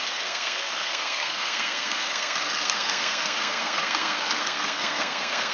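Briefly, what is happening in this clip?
Battery-powered Plarail toy trains running on plastic track: a steady whirring and rattling of the small motors and the wheels on the plastic rails.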